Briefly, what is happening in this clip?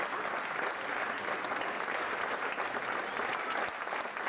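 Audience applauding, breaking out suddenly and keeping up at a steady, dense level.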